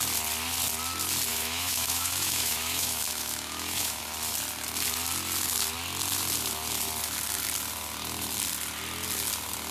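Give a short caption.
Husqvarna 542RBS backpack brushcutter's two-stroke engine running at high revs, its note wavering up and down as the 3.5 mm nylon line cuts through thick grass, with a constant hiss from the cutting.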